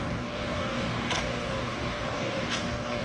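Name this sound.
brake lathe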